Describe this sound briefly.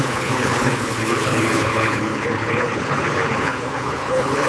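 Several outlaw karts racing on a dirt oval, their small engines running hard and overlapping in one continuous drone.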